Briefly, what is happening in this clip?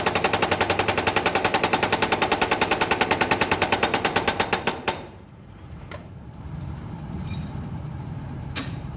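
File-cutting machine's chisel hammering teeth into a steel file blank.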